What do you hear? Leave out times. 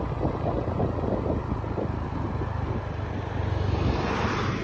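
Road noise of a moving vehicle: a steady low rumble with wind buffeting the microphone.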